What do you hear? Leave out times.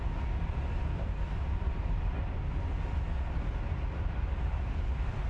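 Inside a Yagan Railway 6050 series electric train running along the line: a steady heavy rumble of wheels, bogies and motors, with a thin constant whine above it.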